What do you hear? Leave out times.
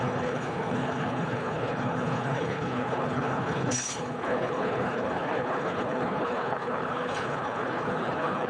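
Steady noise and hum of a hot-glass studio's furnace and glory hole burners, with a few sharp metal clinks of glassblowing tools.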